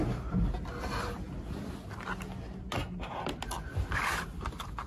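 Clear plastic packaging being handled: rubbing and crinkling of a plastic tray and sleeve, with a sharp click about three seconds in and a few shorter knocks after it.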